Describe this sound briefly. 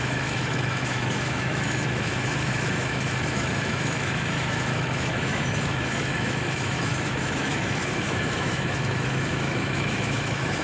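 ATV engines running steadily while riding along a dirt track, an even, unbroken engine sound.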